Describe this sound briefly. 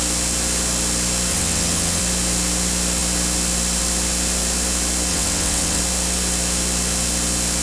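Steady electrical mains hum with hiss, and no field or crowd sound.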